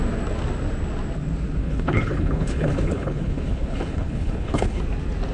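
Steady low background rumble with a few faint clicks, about two and four and a half seconds in.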